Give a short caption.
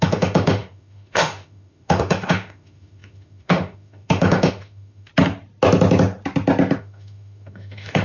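Silicone pop-it fidget toys being pressed and set down on a table.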